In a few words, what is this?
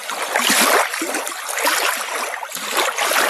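lake waves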